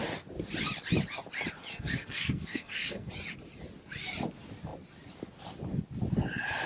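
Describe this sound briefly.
Long carbon fishing pole being slid out by hand, rubbing and scraping in irregular rustles.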